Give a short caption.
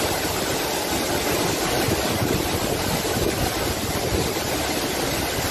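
Two tall waterfalls plunging onto a shallow rock pool, a steady, even rush of falling water.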